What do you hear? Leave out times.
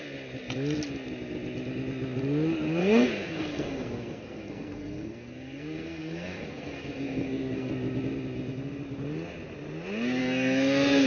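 Polaris Pro RMK snowmobile's two-stroke engine revving up and down as it is ridden through deep powder.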